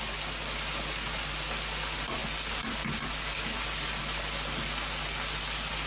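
Light clinks of cutlery and crockery at a breakfast table, five or six in quick succession about two seconds in, over a steady hiss.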